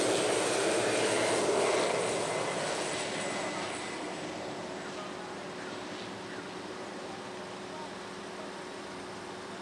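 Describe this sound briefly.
Basler BT-67, a Douglas DC-3 converted to two Pratt & Whitney PT6A turboprops, passing close on landing: propeller drone with a high turbine whistle.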